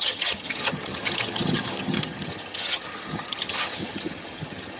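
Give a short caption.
Trading-card pack wrappers being torn open and crinkled by hand, in irregular crackles.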